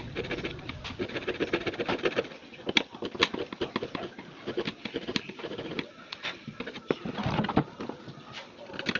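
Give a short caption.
Irregular scratching and small clicks of a tool scraping rust off the jumper wires on a CRT TV circuit board.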